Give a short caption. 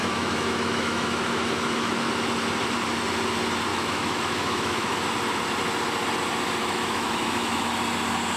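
Engine of a Mount Washington Cog Railway biodiesel locomotive (M7) running steadily as it moves a passenger coach, a constant mechanical drone with a steady low hum.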